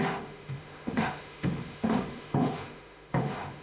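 Wooden spatula scraping and stirring chopped onion around a nonstick wok, about seven strokes roughly every half second.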